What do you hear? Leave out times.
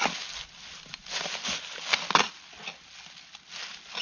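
Shovel digging in stony ground: irregular scrapes, crunches and knocks of blade on soil and rock.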